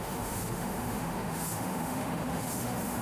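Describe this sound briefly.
Oiled hands gliding over and kneading bare skin of a thigh: soft slick rubbing strokes that recur irregularly, over a steady background hum.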